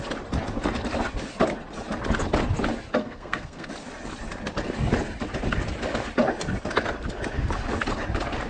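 Mountain bike rolling fast downhill over rock slabs, dirt and loose stones: tyre noise with the bike rattling and knocking over bumps, and wind rumbling on the microphone.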